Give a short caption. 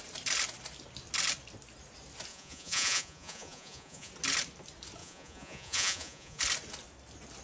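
Camera shutter clicks from visitors' cameras and phones: a short, sharp click about half a dozen times at irregular intervals, over a faint low background rumble.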